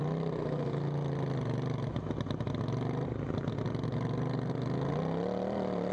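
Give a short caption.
Racing lawn mower's engine heard on board at full race, revving up on the straights and dropping back into the turns, its pitch rising and falling several times.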